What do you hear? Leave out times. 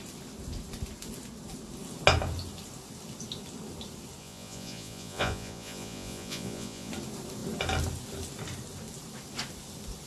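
Chopped garlic sizzling in olive oil in a pan while it is stirred.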